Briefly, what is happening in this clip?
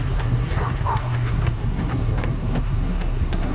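UAZ Patriot SUV's engine running under load as it drives through mud and sand, with a steady low drone.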